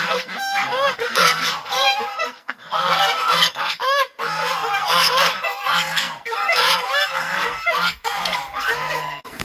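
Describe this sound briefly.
A flock of white domestic geese honking.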